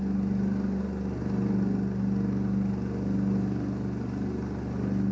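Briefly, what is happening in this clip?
Air-rescue helicopter's turbine engine and rotor running steadily at a constant pitch, with a strong low hum.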